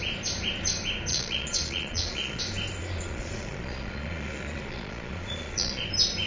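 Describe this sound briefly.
A bird calling.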